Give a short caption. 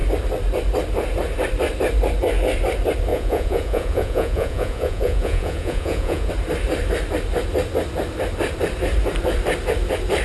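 Distant narrow-gauge 2-6-2T steam locomotive 6A working as it approaches, its exhaust a fast, steady chuffing.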